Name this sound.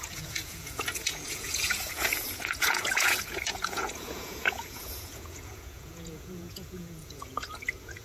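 water splashing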